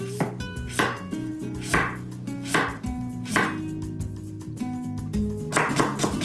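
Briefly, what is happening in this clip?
Kitchen knife cutting a carrot on a wooden cutting board.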